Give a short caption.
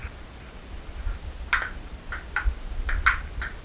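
Table tennis ball clicking against the table and paddles in a rally.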